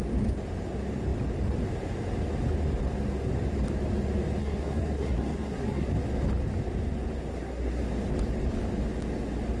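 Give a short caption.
A car driving along a city street, its engine and tyres making a steady low rumble with an engine hum.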